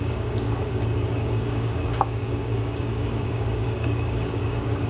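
A screwdriver tightening a case screw on a small lever drag fishing reel makes a few faint clicks, one sharper about two seconds in, over a steady low background hum.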